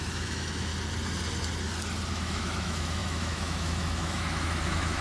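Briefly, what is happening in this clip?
New Holland 8070 combine harvester running while it cuts wheat: a steady low engine hum with the whirr of the threshing machinery above it. It grows steadily louder throughout.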